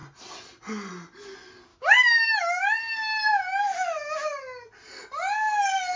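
A man's voice howling in imitation of a rhinoceros's trumpeting. A few short, breathy low grunts come first, then two long, loud, high howls, each rising sharply and then sliding slowly down.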